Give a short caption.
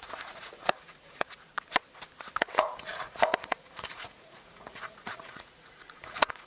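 Irregular taps, clicks and rubbing from a hand handling the camera right at the microphone.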